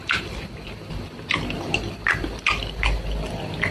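Fried tempeh being chewed, with a few sharp crunches, about five in four seconds.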